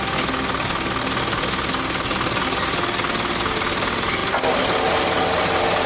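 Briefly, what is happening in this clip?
Isuzu Elf crane truck's engine running steadily at idle.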